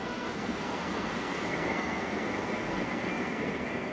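A small 3.5-inch FPV quadcopter's motors running in flight, heard as a steady rushing noise with a faint whine; a higher whine comes in about one and a half seconds in.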